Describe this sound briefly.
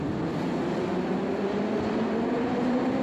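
Metro train running and accelerating, with a loud rumble and a motor whine that rises slowly in pitch.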